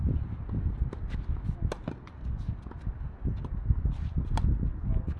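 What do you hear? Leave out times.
Tennis rally: a string of sharp racket-on-ball strikes and ball bounces at irregular intervals, as players exchange shots close to the net. A low rumble runs underneath.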